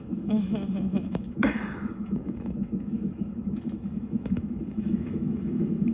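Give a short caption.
Fetal heart monitor's Doppler speaker playing the baby's heartbeat as a steady, rapid whooshing pulse.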